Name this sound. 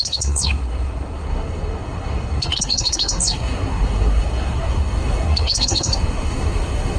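goldfinch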